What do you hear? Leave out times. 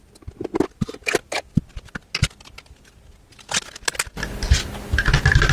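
Gloved hands handling Pokémon card tins and card packaging.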